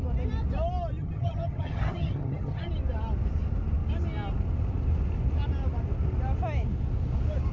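Steady low rumble of a vehicle's engine and road noise, heard from inside the moving vehicle. A voice rises and falls over it in snatches.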